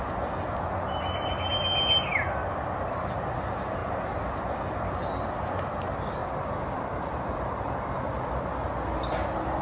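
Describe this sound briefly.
Common iora singing.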